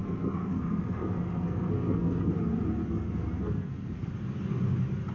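Caterpillar bulldozer running steadily under load, heard from inside the cab as it back-drags dirt with its blade.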